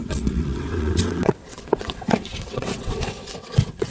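Cardboard shipping box being slit open with a box cutter and its flaps pulled back: a few short, sharp cardboard clicks and rustles.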